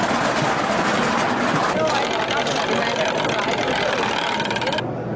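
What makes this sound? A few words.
machine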